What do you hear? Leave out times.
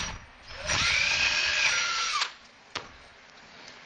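Electric drill boring out the bolt hole in a Jeep ZJ's Dana 30 steering knuckle arm to take 5/8-inch hardware.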